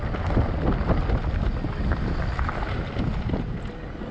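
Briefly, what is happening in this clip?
Wind buffeting the microphone of a mountain bike's rider-mounted camera on a descent, with a dense rumble and many small knocks and rattles from the bike over rough trail.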